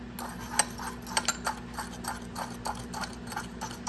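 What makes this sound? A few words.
spoon stirring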